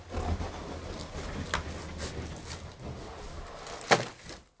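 Handling of a cardboard trading-card box and its packs: soft rustling and small taps, with a sharper knock about four seconds in as the packs are set down on the table.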